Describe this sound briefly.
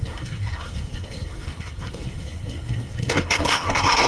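Hand-washing dishes under a running kitchen tap.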